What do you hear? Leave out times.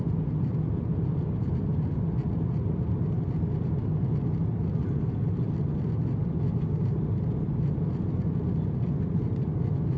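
Steady low drone inside the cabin of an Airbus A350-900 in flight: engine and airflow noise from its Rolls-Royce Trent XWB engines, heard through the fuselage at a window seat.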